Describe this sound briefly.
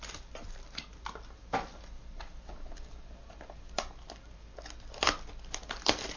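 Trading card boxes being opened by hand: cardboard tearing and plastic wrapping crinkling, with many scattered sharp clicks and taps as the boxes and packs are handled.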